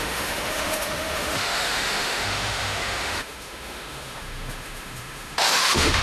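A steady rushing noise. It drops in level about three and a half seconds in, and a short, louder burst of it comes near the end.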